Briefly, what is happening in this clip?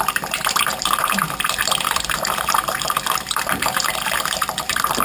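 Kitchen faucet running a thin stream of water that splashes on a hand and into a stainless steel sink, a steady patter of small splashes and drips.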